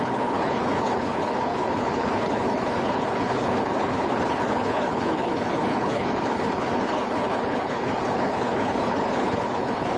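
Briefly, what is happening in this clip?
Class 33 diesel locomotive's Sulzer eight-cylinder engine idling steadily while the locomotive stands, a dense engine clatter with a steady high whine running through it.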